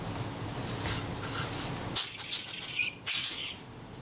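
Small metal camera parts clinking as they are handled: a sharp clink with a short rattle about two seconds in, and a second clinking burst about a second later.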